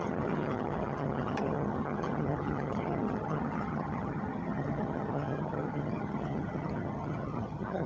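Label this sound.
vehicle engine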